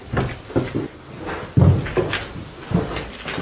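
Footsteps going down wooden basement stairs: a string of uneven thumps and knocks, the loudest about one and a half seconds in.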